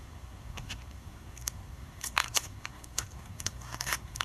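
Clear plastic packet of candy paste crinkling and clicking as it is handled. Scissors snip into it near the end.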